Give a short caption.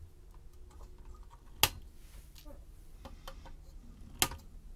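Side cutters snipping the excess leads of newly soldered electrolytic capacitors on a circuit board.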